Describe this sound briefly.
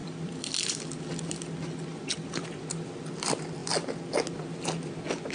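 A person eating close to the microphone: crisp crunching bites and chewing of fresh lettuce and vegetables. Scattered sharp crunches come throughout, thicker in a few spells, over a steady low hum.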